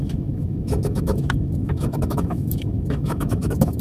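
Scissors cutting through white cotton T-shirt knit in a quick, irregular run of snips, several blade closures a second.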